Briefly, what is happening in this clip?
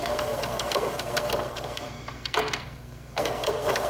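Pfaff electric sewing machine sewing a straight stitch through felt, running in short bursts with pauses as the fabric is guided.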